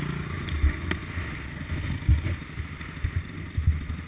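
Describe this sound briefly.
Repeated low knocks and bumps from a helmet-mounted action camera being handled and carried.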